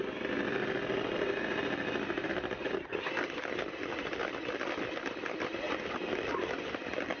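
Electric hand mixer running steadily, its beaters whisking egg whites beaten with sugar as olive oil is blended in, with a brief dip about three seconds in.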